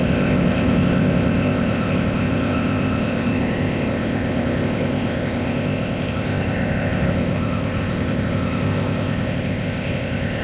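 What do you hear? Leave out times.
Kubota compact tractor's diesel engine running steadily under way.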